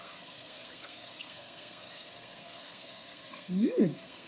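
A person's closed-mouth "mmm" while tasting food, one short hum that rises and falls in pitch about four seconds in, over a steady hiss that runs throughout.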